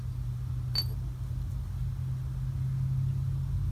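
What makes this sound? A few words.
machine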